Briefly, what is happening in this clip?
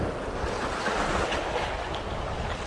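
Surf washing against jetty rocks, with wind buffeting the microphone.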